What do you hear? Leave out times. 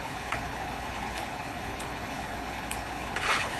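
Pizza cutter wheel working through rolled dough on a floured wooden board.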